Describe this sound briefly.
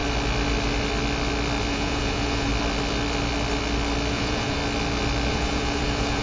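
Steady background hum with a constant tone and an even hiss, like a fan or mains hum.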